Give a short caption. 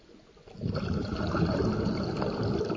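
Scuba diver breathing through a regulator underwater.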